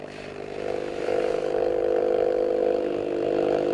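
Thermal tattoo stencil transfer machine running, its motor-driven rollers drawing the stencil paper through with a steady hum that grows louder about a second in.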